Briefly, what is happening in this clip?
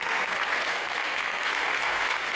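Audience applauding: many people clapping steadily at an even level throughout.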